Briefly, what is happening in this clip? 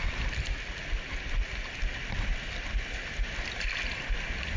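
Shallow stream water running and rippling close to the microphone.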